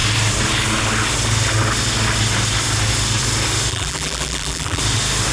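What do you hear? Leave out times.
Pressure washer lance blasting water onto brick block paving, a steady spray over the pressure washer's motor running underneath.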